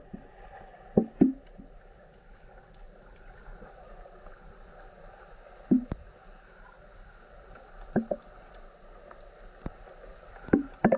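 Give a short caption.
Water slapping and knocking against a kayak's hull while it is paddled among rocks.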